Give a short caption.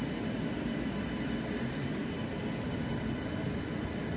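Freight train running along the track: a loud, steady rolling rumble of wheels and wagons, with a faint steady whine above it.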